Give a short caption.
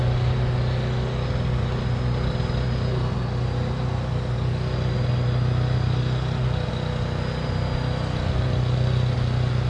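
Parrot Bebop 2 quadcopter's propellers humming steadily in flight: an even, low drone with fainter higher tones above it.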